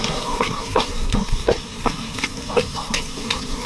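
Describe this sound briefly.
Meat sizzling on a grill.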